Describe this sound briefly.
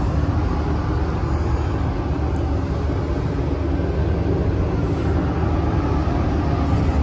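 Steady low hum and rumble inside an Amtrak passenger rail car standing at a station.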